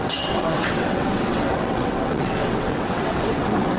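A screen-printing frame knocking on the print table as it is handled, with one sharp knock about a third of a second in and a lighter one just before a second. Behind it runs a steady, loud workshop noise.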